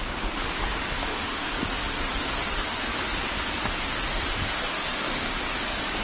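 Mountain stream rushing steadily, an even hiss of running water with no change in level.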